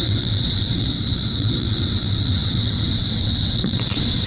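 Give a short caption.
A few short, light knocks of glass paperweights being handled over a wooden bowl.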